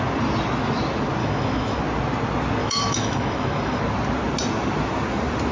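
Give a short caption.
About half a dozen scattered clinks of utensils against dishes.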